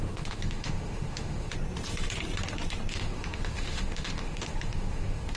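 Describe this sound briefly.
Mayonnaise being squeezed out of its container onto sliced salad vegetables, spluttering and crackling in a run of small irregular clicks.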